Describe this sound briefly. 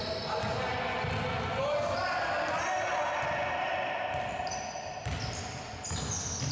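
Basketball being dribbled on a hardwood court, its bounces echoing in a large sports hall, mixed with players' shouts and calls during live play.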